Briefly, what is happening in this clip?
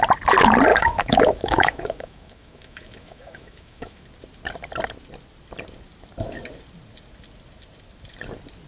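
Underwater handling noise of a band-powered speargun and its shooting line.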